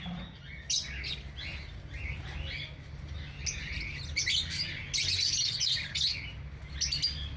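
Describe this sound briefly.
A flock of lovebirds chirping and chattering, with short high-pitched calls coming in quick, overlapping clusters and brief lulls between them.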